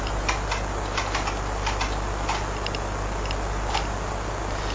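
Keys being pressed on a BBC Micro keyboard: scattered, irregularly spaced clicks as a command is typed, over a steady low hum.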